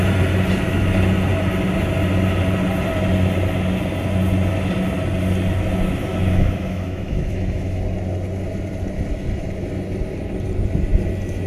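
Kubota combine harvester's diesel engine running steadily with a low hum; its higher noise fades after about seven seconds as the machine pulls away.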